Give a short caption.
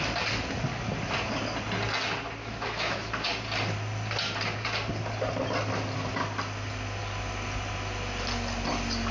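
Excavator engine running with a steady low drone while its bucket scrapes and pushes broken brick and concrete rubble, with irregular knocks and clatter of masonry throughout.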